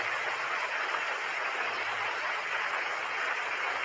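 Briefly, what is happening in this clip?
Beas river in flood: a steady rush of churning floodwater.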